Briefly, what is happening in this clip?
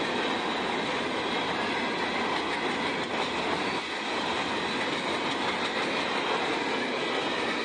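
Freight train of hopper cars rolling past, with a steady rumble and clatter of steel wheels on the rails.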